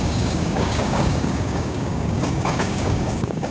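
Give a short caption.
Passenger train running at speed, heard from aboard a coach: wheels clattering over rail joints with a continuous rumble.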